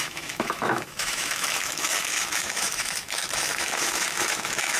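Hands unwrapping a small gift from crinkled black tissue paper: a quiet papery crinkling and rustling that grows busier after about two seconds.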